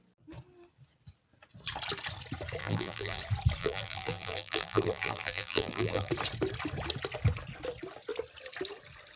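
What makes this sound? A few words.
pouring water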